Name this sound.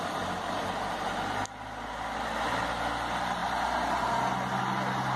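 bus engine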